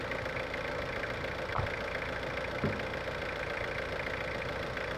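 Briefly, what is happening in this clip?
A vehicle engine idling steadily, with a steady hum that holds throughout.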